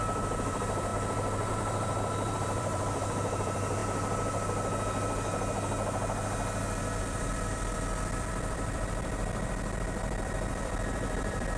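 Helicopter rotor and turbine engine running at takeoff power, heard from inside the closed cabin: a steady deep drone with a thin high whine over it.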